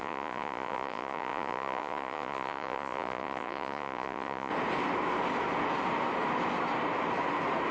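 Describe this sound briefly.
Steady running noise heard inside the motor car of a JR 221 series electric multiple unit (KuMoHa 221-70) travelling at speed: an even rumble and hiss of wheels on rail with a constant hum running through it.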